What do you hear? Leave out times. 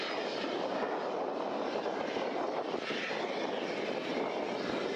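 A Boeing 787's Rolls-Royce Trent 1000 turbofan running on the ground, a steady jet rush.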